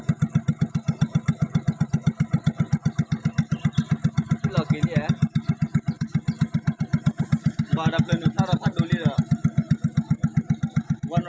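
Small engine running steadily, with an even, rapid putt-putt pulse.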